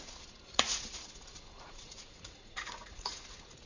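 A kitchen knife cutting through sub sandwich rolls on a foil-lined tray: soft scraping with a few sharp clicks, the strongest about a second in.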